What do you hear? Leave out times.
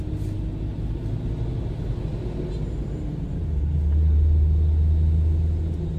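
In-cabin low rumble of a Ford Ranger's 2.2-litre diesel engine and drivetrain while driving slowly in traffic, swelling and easing a few times with the throttle. The engine is running after its cracked turbo intake hose was replaced, with no check-engine light.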